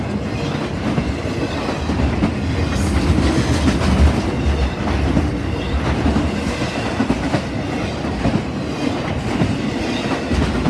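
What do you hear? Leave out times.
Intermodal freight train rolling past at close range: a steady rumble of steel wheels on rail with repeated clacking as the wheel sets cross rail joints.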